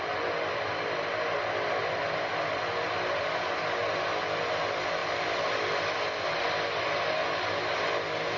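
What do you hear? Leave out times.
Propeller aircraft engines running loud and steady.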